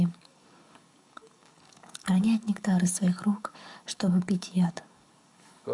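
A person's voice speaking in two short phrases with a pause between them.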